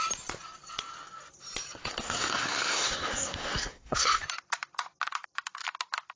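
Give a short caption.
Experimental electroacoustic sound texture made from processed analogue recordings.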